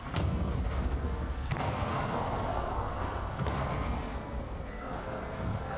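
Stick sparring: a few sharp clacks of sticks striking, over thuds and scuffs of footwork on a wooden floor.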